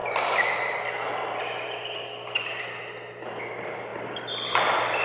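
Badminton play in a large, echoing sports hall: sharp racket strikes on shuttlecocks and short, high squeaks of shoes on the court mats. One crisp hit stands out about two and a half seconds in.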